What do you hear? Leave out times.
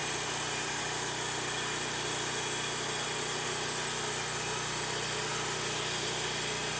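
Gas engine of a portable bandsaw sawmill running steadily.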